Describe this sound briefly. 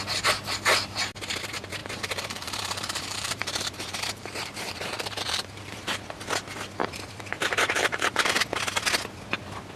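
Small balsa plane shaving a balsa wood tip block in repeated short strokes, each pass a dry scraping rasp.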